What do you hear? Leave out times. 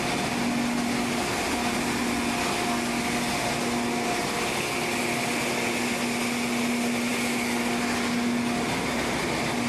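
Loud, steady machinery noise of an LNG carrier's diesel-electric engine room.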